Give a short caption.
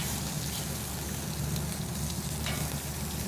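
Bacon-wrapped filet mignon steaks searing directly over hot charcoal on a kettle grill grate.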